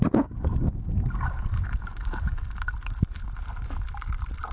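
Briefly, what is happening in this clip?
Water churning and rumbling against an underwater camera as it moves at and just below the surface.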